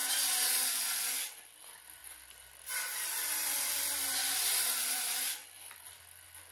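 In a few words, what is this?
circular saw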